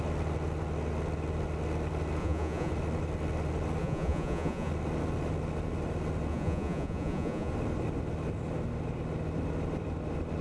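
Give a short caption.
Piper PA-28's piston engine and propeller heard from inside the cockpit, running at low power.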